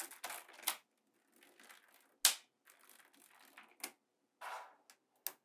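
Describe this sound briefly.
Small neodymium magnetic balls clicking and snapping together as sheets of them are pressed, joined and folded by hand: sharp single clicks at irregular intervals between stretches of softer rattling as the balls shift against each other.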